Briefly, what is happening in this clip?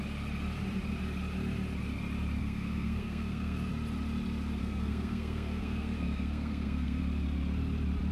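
Triumph Tiger 800 XC's three-cylinder engine idling steadily through a Scorpion aftermarket exhaust.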